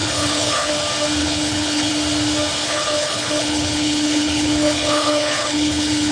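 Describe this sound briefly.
CNC router spindle running as its bit carves a relief pattern into a wooden panel.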